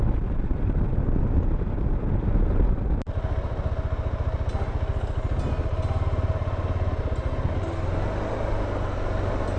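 Motorcycle engine running as the bike is ridden, with a steady low pulsing from the engine. It cuts out for an instant about a third of the way in, and after that the engine runs more evenly as the bike slows on a dirt track.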